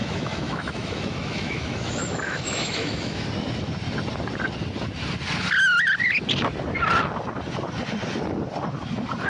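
Wind rush and road noise while riding a motorcycle, a loud steady roar with the engine low underneath. About five and a half seconds in, a short, high, wavering tone sounds over it.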